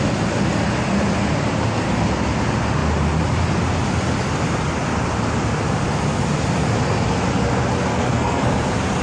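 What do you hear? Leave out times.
Steady road noise of a car in motion: a constant low rumble of tyres and engine, with other traffic close by.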